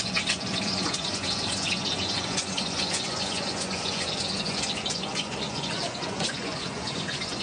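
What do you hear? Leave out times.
An egg deep-frying in hot oil in a wok, a steady sizzle full of small crackling pops.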